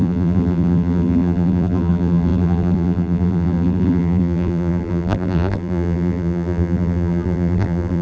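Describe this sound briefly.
Steady low hum of a jet airliner's engines and cabin air, heard from inside the cabin while the aircraft taxis.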